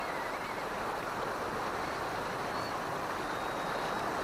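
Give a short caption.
Steady wash of sea surf against a rocky shore, with a few faint high gliding calls of a bird now and then.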